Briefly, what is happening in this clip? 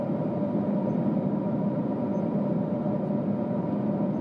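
Boeing 777-200 cabin noise at cruise: a loud, steady roar of the jet engines and air rushing past the fuselage, with a few constant hum tones under it.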